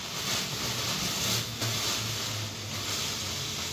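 Clear plastic bags rustling and crinkling as they are handled.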